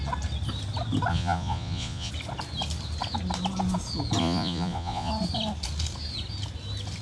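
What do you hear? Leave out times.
Chickens clucking, with many short high-pitched chirps repeating throughout and a steady low hum beneath.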